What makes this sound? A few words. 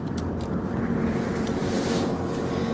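film score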